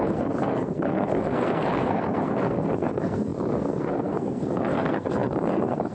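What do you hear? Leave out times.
Loud, rough noise on a phone microphone, buffeted by wind and rubbed by handling.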